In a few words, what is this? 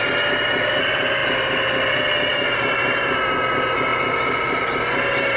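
RC excavator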